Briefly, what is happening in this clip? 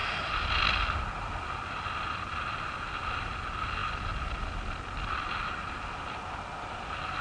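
Airflow and wind buffeting on a paraglider's camera in flight.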